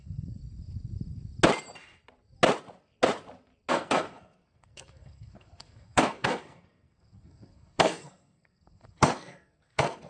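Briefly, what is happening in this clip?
Handgun fired in a fast course of fire: about two dozen sharp shots in quick pairs and short strings, each with a brief echo.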